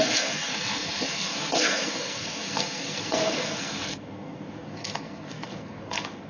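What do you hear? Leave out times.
Shallots, garlic and tomato sizzling in sesame oil in an aluminium kadai while a metal spoon stirs and scrapes the pan.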